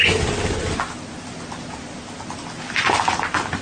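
A brief high chirp right at the start, then a run of light taps and patter from a cat's paws on a parquet floor near the end as it pounces after a laser dot.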